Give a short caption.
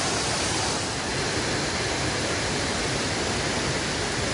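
Mountain stream rushing over rocks and a small cascade: a steady, even rush of water.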